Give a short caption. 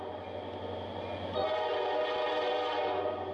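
Diesel freight locomotive approaching, its engine rumble growing slowly louder.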